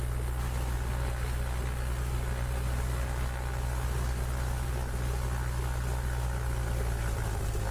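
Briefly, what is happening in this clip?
Single-engine Cessna's piston engine and propeller running at low power, heard from inside the cabin as a loud, steady low drone.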